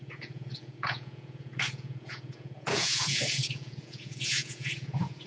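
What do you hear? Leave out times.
Kittens moving and playing on a hard floor: scattered light taps and clicks.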